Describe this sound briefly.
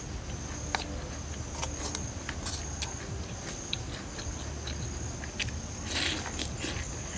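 Insects keep up a steady high-pitched drone. Over it come scattered small clicks and scrapes of a metal spoon in a hand-held bowl as someone eats.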